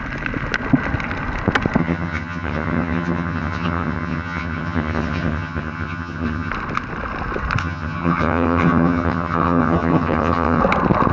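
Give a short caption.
Underwater sound through a camera housing: a steady muffled water hiss with scattered sharp clicks.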